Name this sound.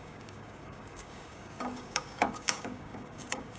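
screwdriver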